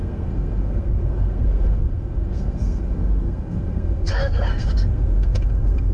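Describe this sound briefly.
Car cabin road noise while driving: a steady low engine and tyre rumble.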